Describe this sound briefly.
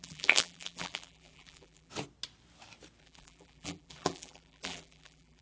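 Jelly fizz slime, a hybrid of jelly slime and snow fizz slime, being stretched and pressed by hand, giving crackles and small pops.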